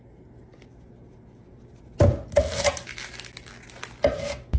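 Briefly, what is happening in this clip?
Kitchen food-prep sounds.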